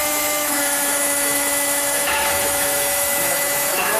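Electric drive motor of a car rollover simulator whining steadily as it slowly turns the car onto its side, with a short clunk a little past halfway.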